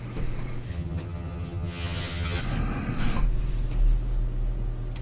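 A trading card in a clear plastic sleeve being handled, giving a soft plastic rustle that is loudest from about two to three and a half seconds in, with a few faint clicks.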